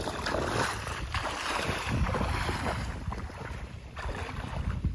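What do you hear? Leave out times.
Wading through a shallow stream: feet splashing and sloshing through the water in an uneven run of steps.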